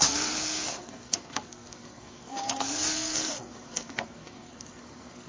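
BMW M5 headlight washer firing twice: the pop-up nozzle jets fluid at the headlight with a hiss over the steady whine of the washer pump, each spray about a second long, the second starting about two and a half seconds after the first. A few light clicks fall between and after the sprays.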